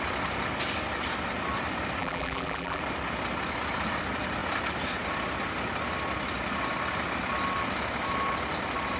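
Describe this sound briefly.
Mack E7-350 six-cylinder diesel in a heavy truck running steadily.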